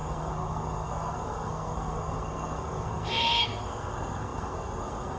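A young great horned owl gives a single raspy, hissing screech lasting about half a second, a little after three seconds in. This is the begging call of a full-grown juvenile still asking its parents for food.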